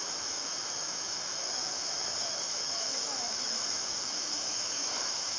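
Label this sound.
insects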